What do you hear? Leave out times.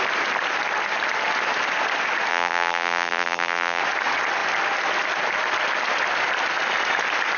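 Theatre audience applauding steadily: dense, sustained clapping from a full house during the curtain call.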